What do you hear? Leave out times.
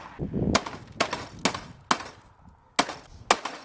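Pitchfork repeatedly striking a smashed flat-screen TV, its broken screen glass and plastic cracking and clattering: more than a dozen sharp hits at an uneven pace.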